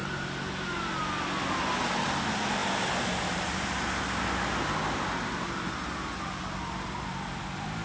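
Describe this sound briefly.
Police siren wailing.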